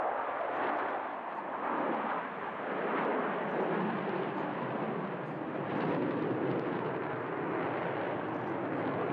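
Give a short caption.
Jet engines of a diamond formation of four Sukhoi Flanker-family twin-engine fighters passing overhead: a loud, rushing rumble with slowly sweeping tones.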